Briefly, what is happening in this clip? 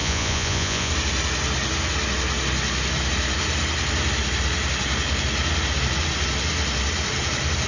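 Diamond core drill running steadily as its bit grinds into reinforced concrete: a loud, unbroken machine noise with a deep hum underneath.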